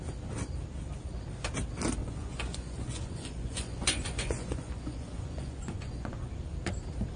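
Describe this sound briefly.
A cardboard box being worked open by hand: scattered sharp clicks, scrapes and crackles of packing tape and cardboard being picked, cut and pulled, over a steady low rumble.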